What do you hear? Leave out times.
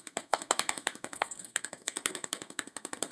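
Horse crop rapidly patting a Siamese cat's body, a quick run of light slaps coming in four bouts with short quiet pauses between them.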